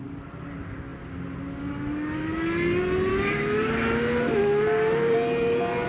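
A motorcycle on a race track, approaching and accelerating hard: its engine note climbs steadily in pitch and grows louder, dips briefly about four and a half seconds in, then holds high.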